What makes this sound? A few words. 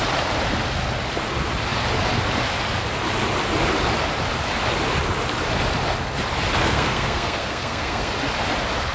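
waves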